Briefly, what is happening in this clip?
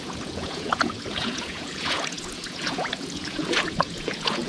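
Water sloshing and trickling.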